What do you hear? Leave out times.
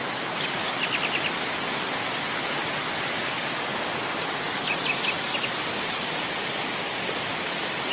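Steady rushing of flowing water, like a waterfall or stream.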